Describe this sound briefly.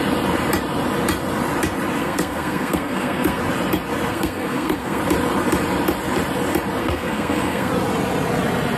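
Hand-held propane torch burning steadily with a rushing flame, heating an anvil-mounting nail red hot.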